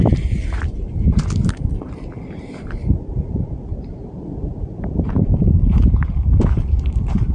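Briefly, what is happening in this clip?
Footsteps, scuffs and irregular knocks of a person climbing off a ladder and walking across a gravel-covered flat roof, over a low rumble.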